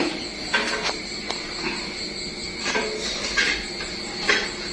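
Several light clatters and knocks as a stainless steel pan is handled and set on a dial spring kitchen scale, the sharpest near the end, over a steady high background tone.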